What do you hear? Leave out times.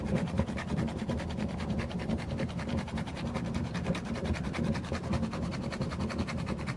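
A whole nutmeg being grated by hand.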